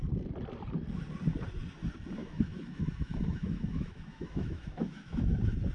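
Wind buffeting the microphone, an uneven low rumble, over water slapping against the hull of a small boat at sea.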